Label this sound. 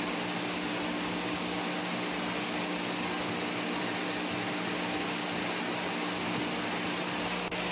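factory machinery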